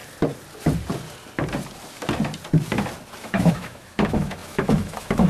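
Footsteps at a brisk pace on hard steps, about two thuds a second, mixed with the knocks of a handheld camera being carried.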